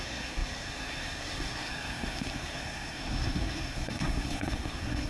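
Footsteps and a few sharp knocks on the planks of a wooden footbridge, starting about three and a half seconds in, with the loudest knocks near the end. Under them runs the steady rush of a small rocky creek.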